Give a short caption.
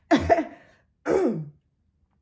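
A woman laughing in a few short bursts whose pitch drops each time.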